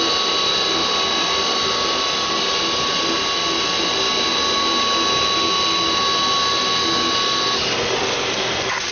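CNC milling machine cutting a row of gas-block blanks under flood coolant: a steady spindle whine with an even, repeating mechanical pattern underneath. The whine stops near the end, followed by a brief clatter.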